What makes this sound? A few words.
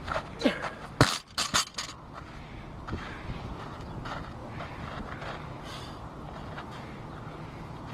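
barbell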